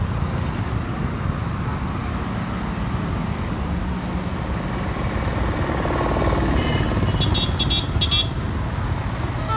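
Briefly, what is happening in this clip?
Busy road traffic of cars and motorcycles passing close by: a steady engine rumble and tyre noise, with short horn toots here and there, over and over.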